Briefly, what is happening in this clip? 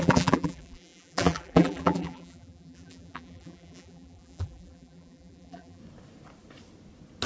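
Axe chopping firewood on a tree-stump chopping block.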